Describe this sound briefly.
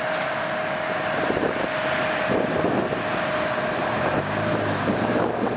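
Komatsu PC200 hydraulic excavator's diesel engine running as the arm and bucket work.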